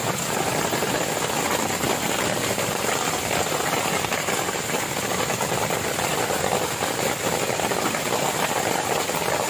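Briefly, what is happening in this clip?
Heavy rain falling steadily on a plastic tarp shelter, a continuous dense patter.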